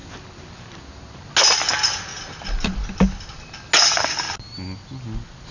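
Discraft disc golf basket chains rattling as putted discs hit them, twice: a sharp metallic jangle about one and a half seconds in that rings and dies away, and a second one about four seconds in.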